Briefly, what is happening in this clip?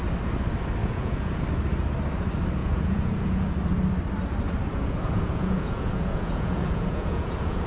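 Steady street traffic noise: vehicles running along a city road.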